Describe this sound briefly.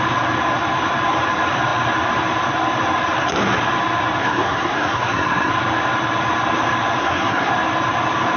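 Polar 115 guillotine paper cutter running with a steady hum. A handful of sharp knocks and a scraping slide come over it as paper stacks are shoved along and squared on its table.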